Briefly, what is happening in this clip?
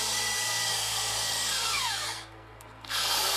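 Corded electric drill boring into a treated pine 1x4, feeling for solid wood in the camper roof beneath to take a lag bolt.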